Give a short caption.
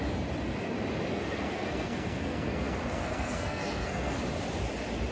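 Freight train cars rolling past close by: a steady loud rumble and clatter of steel wheels over the rails, with a brief high wheel squeal now and then.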